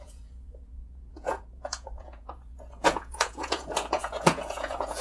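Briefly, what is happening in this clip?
Plastic bag of frozen pineapple chunks crinkling and rustling as chunks are shaken out into a blender jar.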